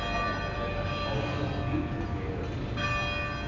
Soundscapes > Urban
250810 060136 PH Church bell ringing for early mass in Balayan
Church-bell ringing for early Mass in Balayan. I made this recording at about 6AM, in front of the old church of balayan (Immaculate Conception Parish Church), in Batangas province, Philippines. In the background, the atmosphere of the small town, with traffic and people talking. Recorded in August 2025 with a Zoom H5studio (built-in XY microphones). Fade in/out applied in Audacity.
ambience, atmosphere, Balayan, bell, church, church-bell, field-recording, honking, horn, Mass, morning, people, Philippines, soundscape, town, traffic, urban, vehicles, voices